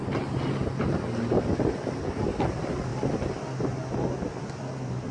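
Wind buffeting the microphone in uneven gusts, over a steady low hum from a distant motorboat engine that fades in and out.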